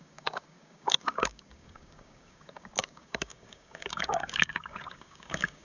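Sea water sloshing and splashing around a camera held at the waterline, in irregular splashes, with muffled gurgling as it dips under the surface around the middle.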